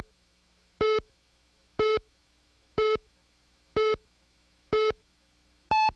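Countdown leader beeps on a videotape slate: a short, buzzy beep once a second, seven in all, the last one, on the count of two, higher in pitch.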